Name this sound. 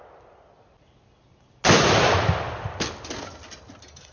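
gunshots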